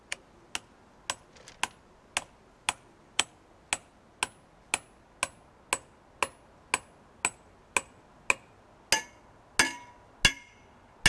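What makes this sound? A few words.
hammer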